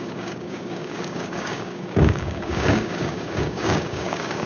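Rustling and scraping while working at the drain pipes under a kitchen sink. A sharp knock about two seconds in is the loudest sound, followed by several smaller, irregular clunks and clicks.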